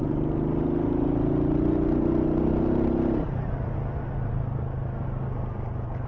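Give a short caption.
A 1999 Honda CG Titan's single-cylinder 125 cc engine running on the move.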